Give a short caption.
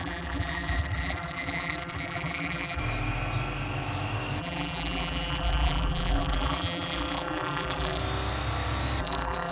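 Obrist Zero Vibration Generator range-extender engine-generator running.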